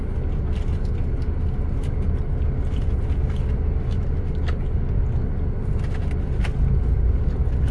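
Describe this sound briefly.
Steady low rumble of a car idling, heard inside the cabin, with faint scattered clicks.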